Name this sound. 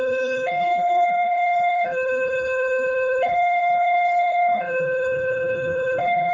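crossing alarm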